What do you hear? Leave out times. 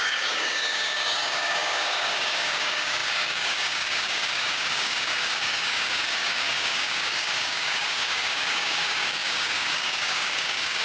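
HO-scale model trains running on the layout's track, a steady even rushing noise of metal wheels rolling on the rails.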